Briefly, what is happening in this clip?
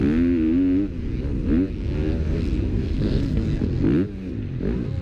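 Motocross bike engine heard from on the bike while racing, revving up and down over and over as the rider opens and closes the throttle through the track, with clatter and knocks from the bike over the rough dirt.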